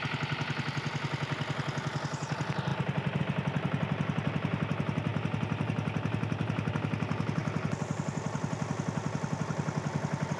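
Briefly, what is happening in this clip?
Engine of a homemade motorcycle-based crop-sprayer rig running steadily with a rapid, even beat, driving a piston spray pump by V-belt.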